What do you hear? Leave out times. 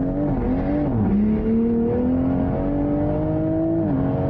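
Inside the cabin of an MKV Toyota Supra.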